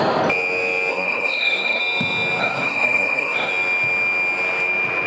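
Arena game buzzer sounding one long steady blast of about five seconds, starting about half a second in and cutting off suddenly: the horn marking the end of the second quarter.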